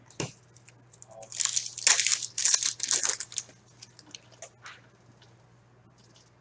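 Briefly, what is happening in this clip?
Foil wrapper of a hockey card pack crinkling and tearing as it is opened by hand.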